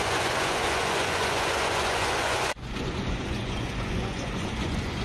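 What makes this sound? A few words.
water cascade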